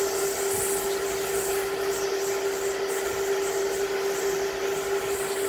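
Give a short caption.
Typhoon wind blowing hard and steadily, with gusts buffeting the microphone several times. A steady droning tone runs underneath.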